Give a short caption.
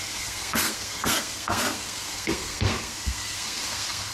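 A knife slicing cooked chicken on a wooden cutting board, with a few sharp knocks of the blade on the board.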